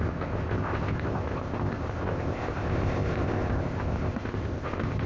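Strong wind buffeting the microphone: a loud, unsteady rumble with scattered crackles.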